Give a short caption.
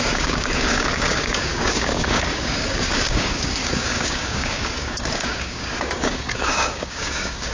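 Mountain bike being ridden over a dirt singletrack: steady tyre rumble and rushing noise.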